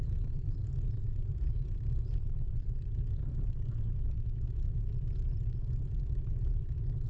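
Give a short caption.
Steady low rumble of a bicycle ride: wind buffeting the camera microphone and tyres rolling over a brick-paver path.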